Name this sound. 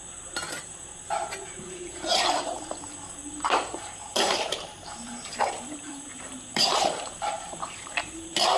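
spatula and wok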